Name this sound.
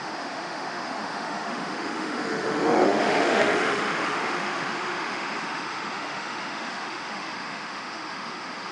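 vehicle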